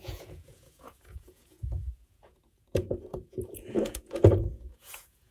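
Handling noise as a QSC K12.2 powered PA speaker cabinet is lifted and set onto a tripod stand's pole: rustling and scuffing, a soft thud about one and a half seconds in, then a few sharper knocks in the second half.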